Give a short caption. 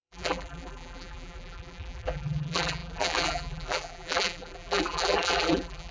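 A string of objects crushed under a car tyre: sharp pops, cracks and crunching as balloons burst and brittle things break, in several separate bursts.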